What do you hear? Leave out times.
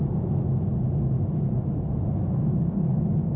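Steady low rumble of engine and airflow noise inside the cabin of a Boeing 747-8 climbing out, with its GEnx engines under climb power.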